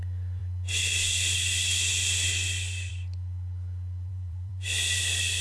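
Two long, airy, breath-like hisses, each lasting about two seconds with a pause between them, over a steady low hum.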